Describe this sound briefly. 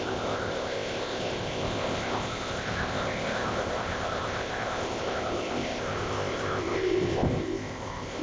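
Diesel engine of heavy road-construction machinery running steadily.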